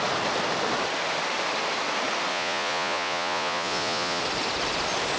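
Rushing water tumbling over rocks, a steady even hiss.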